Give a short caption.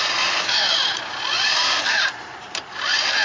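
MaxxAir roof vent fan lid being wound shut by hand with its black crank knob.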